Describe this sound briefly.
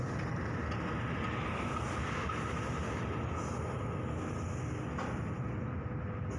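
A long freight train hauled by diesel locomotives passing close beneath, with a loud, steady rumble of the locomotive engines and wheels on the rails.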